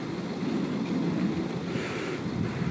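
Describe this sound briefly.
Wind gusting over the microphone outdoors: a rumbling, rising and falling noise with a few faint knocks.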